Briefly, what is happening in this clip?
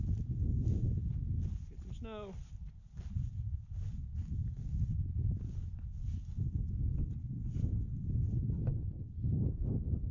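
Wind buffeting the microphone.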